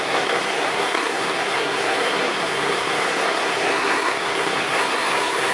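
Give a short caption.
Steady machine noise like a running engine, with a few constant tones over an even hiss. It stays at the same level throughout.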